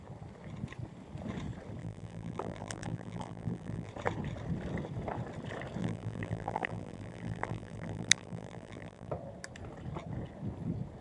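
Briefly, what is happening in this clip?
Mountain bike rolling along a dirt trail: a steady rumble of tyres over the ground, with scattered clicks and rattles from the bike.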